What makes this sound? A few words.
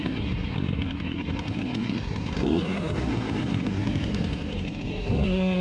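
chainsaw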